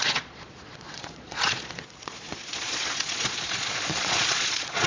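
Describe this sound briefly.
Monkey foam, a crunchy foam-bead modelling compound like floam, crackling and crunching as hands squeeze and pull it apart.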